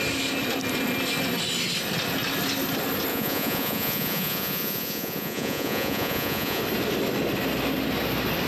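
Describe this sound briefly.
Passenger cars of an excursion train rolling past on the rails: a steady loud rumble and clatter of wheels on track, with a thin high wheel squeal at times.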